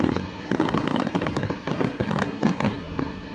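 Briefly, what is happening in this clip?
Fireworks display.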